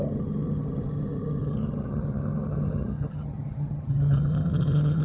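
Low, drawn-out groaning of zombies, performed as voices. One groan is held at a steady pitch for about three seconds, and a second begins about three and a half seconds in.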